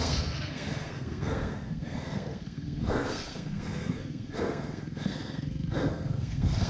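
Heavy breathing of a motocross rider inside the helmet, a breath about every second and a half, over a low steady rumble.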